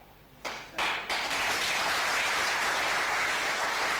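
Audience applauding, breaking out about a second in with a few sharp claps and then holding as steady, dense clapping.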